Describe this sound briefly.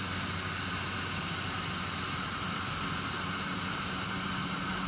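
Skydiving plane's engine running steadily, heard from inside the cabin as a loud, even drone with a low steady hum beneath it.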